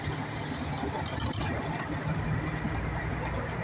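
Steady engine and road noise of a vehicle driving, heard from inside through an open window: a constant low hum under an even rushing noise.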